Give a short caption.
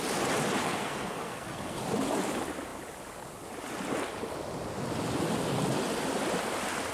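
Sea waves breaking on the shore.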